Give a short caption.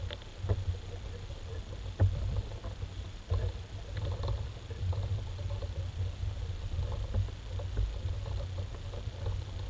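Underwater sound picked up by a submerged camera: a low, uneven rumble of moving water with scattered knocks and clicks.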